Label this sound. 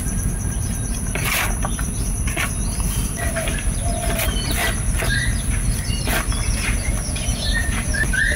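birds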